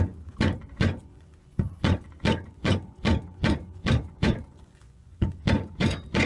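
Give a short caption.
Rubber mallet striking a copper rod held against the Record CL4 lathe's internal spindle locking ring.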